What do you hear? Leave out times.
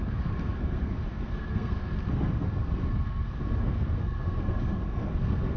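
Wind rushing over a GoPro action camera's microphone on a fast downhill bicycle ride: a steady low rumble, with a thin steady whine running underneath.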